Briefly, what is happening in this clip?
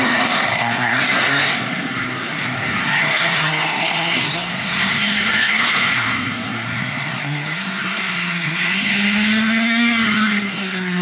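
Go-kart engines revving up and down as the karts accelerate out of corners and lift off into the next.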